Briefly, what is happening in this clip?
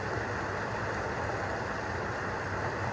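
Stream water rushing steadily over a sloping rock ledge into a pool, a small waterfall churning white water around the legs of a person in waders.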